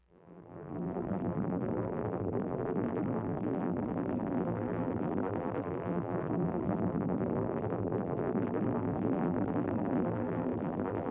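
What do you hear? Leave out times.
Saturn IB rocket's eight first-stage engines firing at launch.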